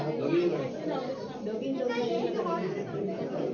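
Indistinct chatter: several people talking at once, their voices overlapping.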